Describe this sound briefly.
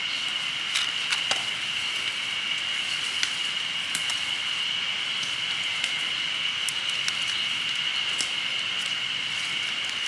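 Wood campfire crackling and popping with irregular sharp snaps, over a steady high-pitched insect chorus.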